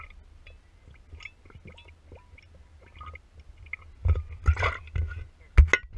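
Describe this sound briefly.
Whiskey gurgling and sloshing in a glass bottle as a man drinks from it, with rubbing and clicks from handling the bottle.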